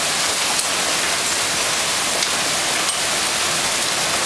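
Hailstorm with heavy rain: a dense, steady hiss of hail and rain pelting down outside, with a few sharp clicks of single hailstones striking hard surfaces.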